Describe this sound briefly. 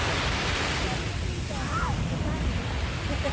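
Red Arrows BAE Hawk jets passing over in formation.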